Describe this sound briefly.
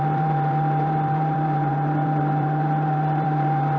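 Motorcycle engine running at a steady cruise with wind and road noise: a steady whine that creeps up slightly in pitch.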